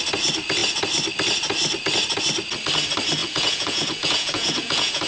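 Small vertical model steam engine running on compressed air, its crank and valve gear clicking in a steady rhythm of about three to four clicks a second over a continuous hiss of exhaust.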